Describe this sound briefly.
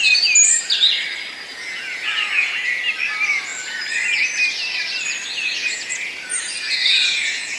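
A faint chorus of many small songbirds chirping and singing together, with a few louder, higher calls standing out now and then.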